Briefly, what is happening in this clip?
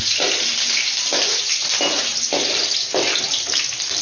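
Garlic and onion sizzling in hot oil in an aluminium wok, stirred with a metal spatula that scrapes and taps the pan in repeated irregular strokes.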